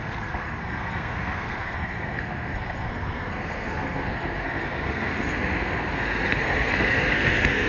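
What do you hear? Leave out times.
Outdoor street ambience.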